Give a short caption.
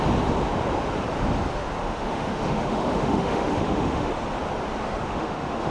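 Surf breaking and washing on a sandy shore, rising and falling in slow swells, with wind buffeting the microphone.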